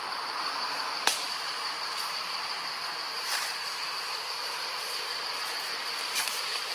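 Forest ambience with a steady high-pitched insect drone, broken by one sharp click about a second in and a few fainter ticks later.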